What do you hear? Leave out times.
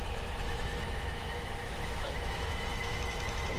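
Magellan TruPRP auto-spin centrifuge running steadily at about 1000 RPM during its whole-blood loading stage: a steady mechanical hum with several whining tones.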